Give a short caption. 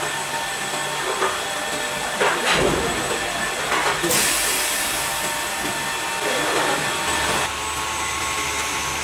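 Large-format 3D printer running.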